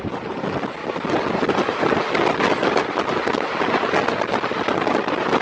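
A double-stack container train's wagons passing at close range: a steady rushing noise, with rapid clatter and knocking from wheels and couplings and wind buffeting the microphone.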